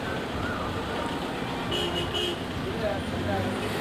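Road traffic noise with a car horn giving two short toots about two seconds in, and people's voices around it.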